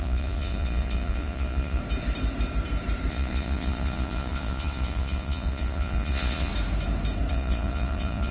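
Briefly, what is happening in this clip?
Freight train moving through a rail yard.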